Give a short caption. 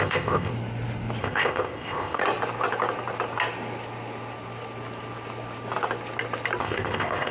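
Wooden spatula stirring and scraping butter and flour around a small stainless-steel saucepan, with many quick scrapes and knocks against the pan as a roux is cooked. A steady low hum sits underneath for much of the time.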